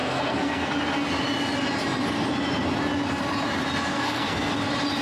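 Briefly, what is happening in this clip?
Double-stack intermodal freight train's container well cars rolling past: a loud, steady rumble of steel wheels on rail with a constant low hum and faint thin high tones.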